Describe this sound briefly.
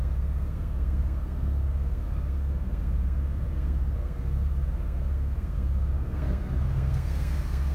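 The engine of the small ferry Funaukimaru running, a loud, steady, low pulsing throb.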